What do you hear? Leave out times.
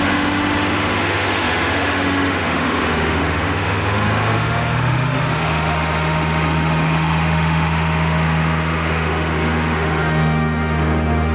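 Road vehicle engines running: a low engine drone that rises a little in pitch.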